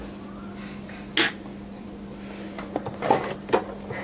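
Small orange-handled scissors snipping at the embroidered fabric beside the sewing machine foot: one sharp snip about one and a half seconds in, and another near the end with a few lighter clicks around it.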